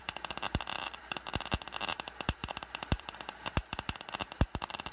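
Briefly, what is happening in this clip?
MIG welder arc crackling as it welds thin body steel, in two runs.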